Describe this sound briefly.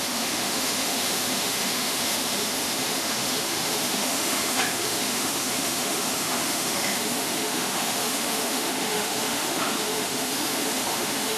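Parrotfish fillets sizzling steadily in hot oil in a frying pan.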